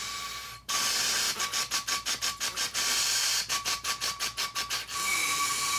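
Breath hissing through the straw of a Breath Builder breathing trainer, with a faint steady whistle. About a second in the air stops briefly, then it comes in quick tongued puffs, about five a second, following the articulation of an étude. Near the end it turns to one long steady breath, the closing long inhale.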